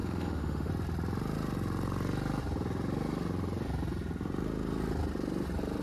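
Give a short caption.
Motorcycle engine running as the bike is ridden slowly, its pitch rising and falling with the throttle.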